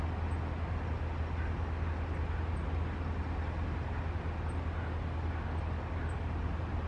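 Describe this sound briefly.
Steady road-traffic rumble with a strong low hum.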